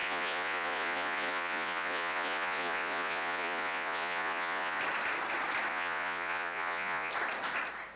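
Audience applauding, steady, then dying away about a second before the end.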